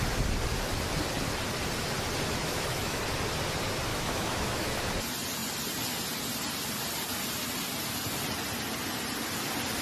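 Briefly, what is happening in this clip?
Heavy rain and strong wind gusts, as a continuous loud rushing hiss, with the gusts rumbling on the microphone.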